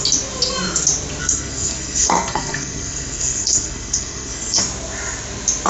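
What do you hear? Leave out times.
Stainless-steel plate and kitchen vessels clinking and tapping as they are handled.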